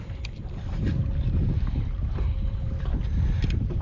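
Wind buffeting an open-air camera microphone, a fluttering low rumble, with a faint steady hum and a few light clicks.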